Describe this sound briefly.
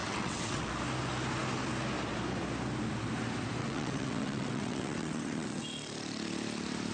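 A motor vehicle engine running steadily, with road and wind noise over it.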